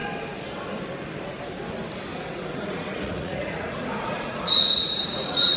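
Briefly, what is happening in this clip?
Wrestlers' feet and bodies thudding and scuffing on a foam wrestling mat in a large gym, with voices calling out.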